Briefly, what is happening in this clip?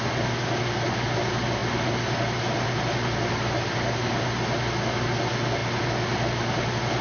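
Whirlpool-built direct drive top-load washer in its final rinse spin: the tub spins at speed with a steady low motor hum and whir.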